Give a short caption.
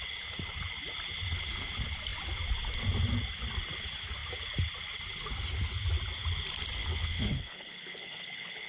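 Steady high-pitched chorus of insects in a flooded rice paddy.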